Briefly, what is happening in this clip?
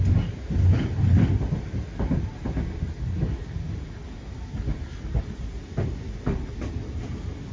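Merseyrail Class 508 electric multiple unit heard from inside the carriage while running. The wheels rumble on the rails.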